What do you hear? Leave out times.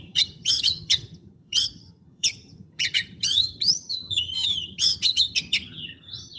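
Young male oriental magpie-robin singing hard in quick bursts of loud chirping phrases, packed with sharp clicks and a few falling whistles, with only short pauses between phrases.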